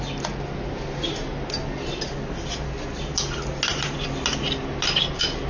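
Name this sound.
spoon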